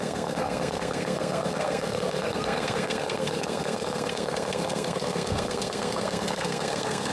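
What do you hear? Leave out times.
Small combustion engine of a model tractor running steadily with a fast, buzzing note.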